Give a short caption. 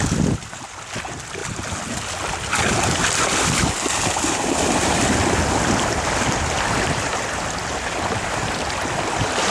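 Shallow seawater sloshing and wind gusting on the microphone, with a dog splashing as it runs through the shallows in surges.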